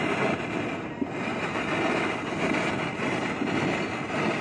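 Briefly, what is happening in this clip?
Steady roar of a gas torch flame used for melting gold.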